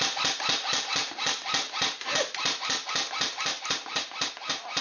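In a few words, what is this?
airsoft gun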